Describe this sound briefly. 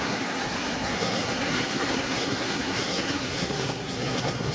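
Passenger train sounding its horn.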